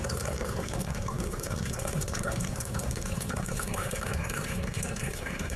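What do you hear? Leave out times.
Steady bubbling and trickling of aerated aquarium water in goldfish tanks, with a low steady hum underneath.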